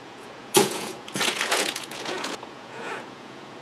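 Plastic model-kit runners and their plastic bags being handled: a sharp plastic clack about three-quarters of a second in, then about a second of crinkling and rustling, with a brief faint rustle near the end.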